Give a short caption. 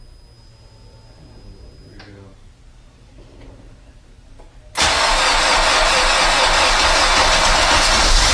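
Acura TSX's four-cylinder engine being started for the first time after a head gasket replacement and top-end rebuild.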